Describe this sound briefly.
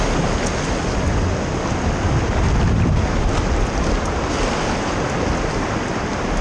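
Continuous rush of river water flowing and churning around a whitewater raft, with oar blades splashing as they dip, and wind on the microphone.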